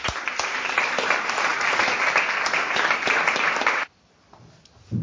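An audience clapping for about four seconds, then stopping abruptly, followed by a short low thump near the end.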